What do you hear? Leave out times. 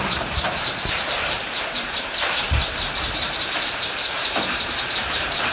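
Common tailorbird calling.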